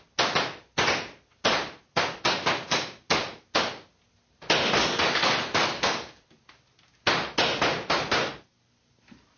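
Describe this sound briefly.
A rapid series of about fifteen loud, sharp bangs at uneven spacing.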